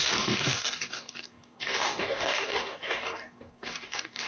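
Zip-top plastic bag of seasoned flour crinkling and rustling in three bursts as chicken wings are pulled out of it.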